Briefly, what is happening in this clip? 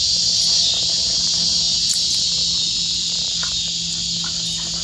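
Steady chorus of insects, a continuous high buzz, over a faint low hum. Scattered short huffs and scuffles come from two dogs play-wrestling on grass.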